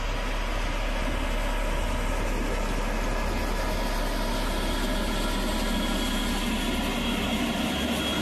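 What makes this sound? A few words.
diesel engine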